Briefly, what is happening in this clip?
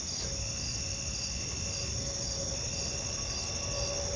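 Night chorus of crickets.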